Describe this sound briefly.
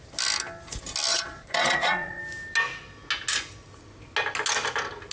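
A steel wrench clinks and clanks against metal suspension parts: several sharp metallic knocks.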